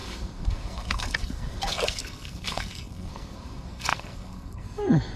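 Small splashes and drips of water around a landing net holding a freshly netted perch at the water's surface.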